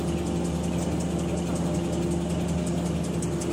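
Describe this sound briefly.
Automatic V-fold hand towel paper machine running steadily: a constant mechanical hum with a fast, even clatter.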